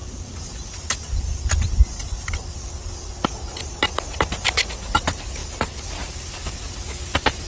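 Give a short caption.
Scattered light clicks and taps from hand-planting onion seedlings through black plastic mulch, as a small hand tool works the soil and the plastic seedling tray and mulch are handled.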